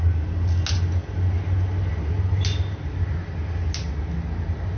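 Fresh green chillies snapped into pieces by hand, three crisp snaps a second or two apart, over a steady low hum.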